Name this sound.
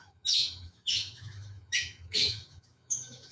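lovebird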